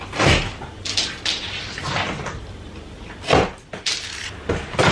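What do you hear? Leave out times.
Large cardboard flat-pack boxes being handled: a handful of dull knocks and thumps with light scraping and rustling between them.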